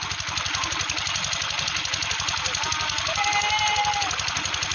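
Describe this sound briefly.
An engine running steadily with a rapid, even knocking beat.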